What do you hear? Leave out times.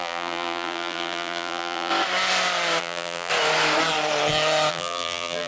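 Rally cars' engines at high revs on a hill climb, the pitch rising and dropping with throttle and gear changes.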